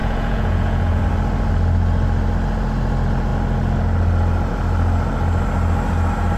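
Kubota L3901 compact tractor's three-cylinder diesel engine running steadily as the tractor creeps forward. Near the end its low drone begins to pulse, about three beats a second.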